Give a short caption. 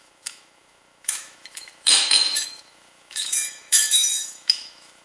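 Metal clinks and knocks as the front brake caliper and pads of a 2003 Yamaha R6 are handled and fitted back over the brake disc. A few of the knocks ring briefly.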